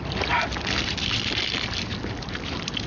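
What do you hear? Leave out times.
Water splashing and trickling over hands as they are rinsed and rubbed together, with small splashes and drips.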